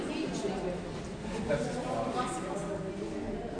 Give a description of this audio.
Warteposition für die Abfahrt, niemand darf früher rein in den Bus, riesige Köffer